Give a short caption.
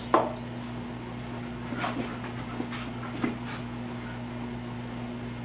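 A dog batting a golf ball about with its paws on a carpeted floor.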